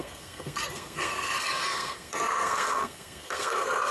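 Marker pen drawing long lines on paper over a clipboard: one long stroke from about a second in, then a second long stroke starting shortly after it and running on past the end.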